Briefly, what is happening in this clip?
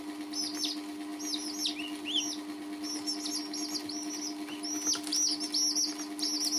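Chicks and a duckling peeping: a stream of short, high peeps, each sliding downward, over a steady low hum.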